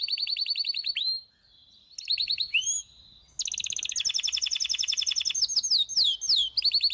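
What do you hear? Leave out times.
Canary singing: a few short rising chirps.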